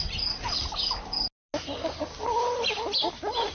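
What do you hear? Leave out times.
Domestic turkeys gobbling and calling over a steady, high, pulsing cricket chirp.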